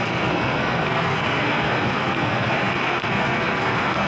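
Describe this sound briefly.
Model train cars rolling along the track: a steady whirring rumble of wheels on rail.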